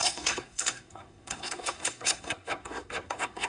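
Small clicks and taps of fingers handling a metal triple-fold binder attachment on a cover-stitch machine while unscrewing its plastic thumbscrew. A few louder clicks in the first second, then a run of quicker, fainter ticks, several a second.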